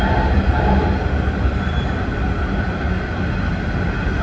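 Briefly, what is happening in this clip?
Freight train of hopper wagons rolling away over the rails: a steady low rumble of wheels on track that slowly fades as the last wagons recede.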